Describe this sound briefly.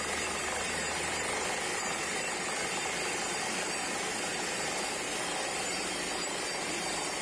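Borewell drilling rig drilling with compressed air: a steady pounding clatter from the down-the-hole hammer over the drone of the rig's engine and compressor.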